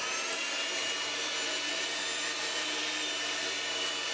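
Electric hand mixer running steadily, its twin beaters creaming butter and sugar in a glass bowl. Its whine rises slightly in pitch at the start as the motor comes up to speed.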